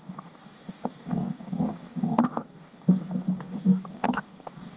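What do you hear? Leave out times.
Muffled, irregular underwater rumbling picked up by a GoPro inside its waterproof housing, lowered into a flooded well. Several sharp knocks are spread through it.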